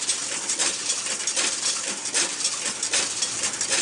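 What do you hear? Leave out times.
Homemade plastic-mulch hole-punching machine running, a steady dense clatter of sharp metallic clicks and clinks.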